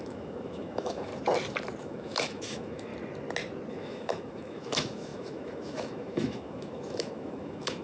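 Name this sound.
slime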